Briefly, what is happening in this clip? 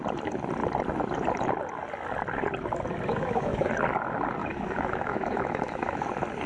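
Underwater bubbling and rushing water noise picked up by a diver's camera.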